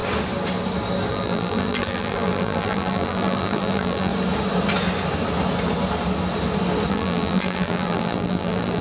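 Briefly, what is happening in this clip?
Steam locomotive 99 236, a Harz narrow-gauge 2-10-2 tank engine of DR class 99.23–24, with its machinery running.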